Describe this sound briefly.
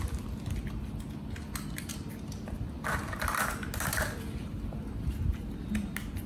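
Light, irregular clicking and tapping of small objects being handled.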